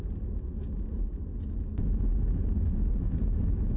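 Steady low road and engine rumble of a moving car, heard from inside the cabin. About halfway through there is a click, after which the rumble is louder.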